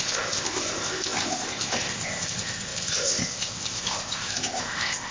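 Spinach and gram-flour pakoras sizzling in hot refined oil in a steel kadhai, a steady hiss with many small crackles. A spoon turns the pakoras in the pan, adding a few light clicks.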